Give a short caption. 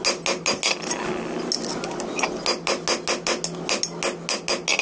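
Hand hammer striking steel on a steel rail-section anvil.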